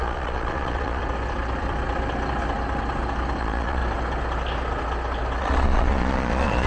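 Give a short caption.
Semi-truck diesel engine running, with a whine that rises and falls in pitch.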